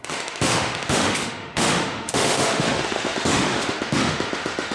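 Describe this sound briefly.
Sustained blank gunfire from WWII-style machine guns and rifles: long rapid machine-gun bursts mixed with single shots.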